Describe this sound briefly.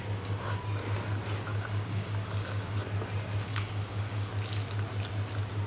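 Close-up wet eating sounds: rice and dal squished and mixed by hand, chewing and lip smacks, heard as scattered faint clicks and squelches.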